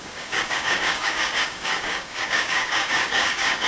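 Rapid back-and-forth scraping, about five strokes a second, starting about half a second in: corrosion being scrubbed off a small engine's intake valve.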